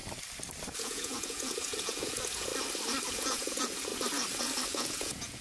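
Water poured in a stream into a glass teapot through its strainer lid, filling it, with the pour stopping about five seconds in.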